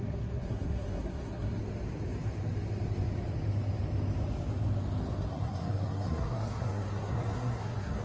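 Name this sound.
vehicle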